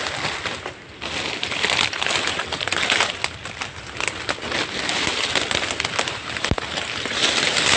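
Footsteps pushing through dense undergrowth: leaves and grass rustling and dry twigs crackling, with two sharp snaps in the last couple of seconds.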